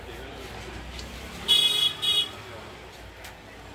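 A vehicle horn sounds two short honks in quick succession, the first a little longer than the second, over steady street noise.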